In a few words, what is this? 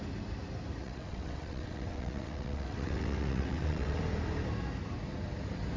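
rumble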